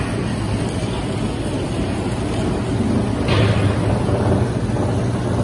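Automatic biscuit packing machine running: a steady mechanical clatter over a low hum, with a brief louder rattle at the start and another about three and a half seconds in.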